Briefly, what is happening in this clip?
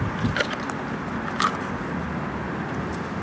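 Plastic sand toys knocking and clattering against a plastic bucket as a small dog drops them in, in scattered bursts over a steady outdoor hiss.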